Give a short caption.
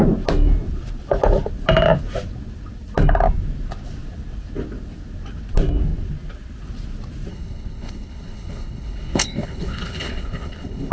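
Acorns being cracked on a wooden cutting board: irregular sharp knocks with a short clink as a hard object strikes the shells against the wood, in small clusters.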